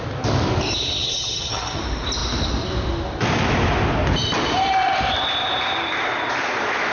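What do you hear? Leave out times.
Indoor volleyball being played in a large gym hall: players' voices calling, thuds of the ball being struck, and short high squeaks. The sound jumps abruptly several times.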